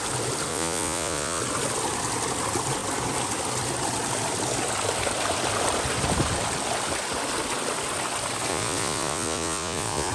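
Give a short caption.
Shallow creek water rushing and bubbling over rocks, heard close to the water as a loud, steady rush, with a few dull low thumps.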